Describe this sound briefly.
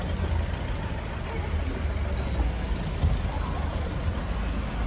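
Busy street ambience: road traffic running past with a steady low rumble, and passersby talking.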